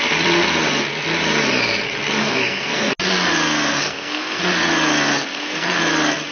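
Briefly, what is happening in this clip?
Angle grinder with a grinding disc grinding the blade of an axe head forged from leaf-spring steel.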